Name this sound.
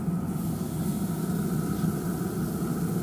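sizzling food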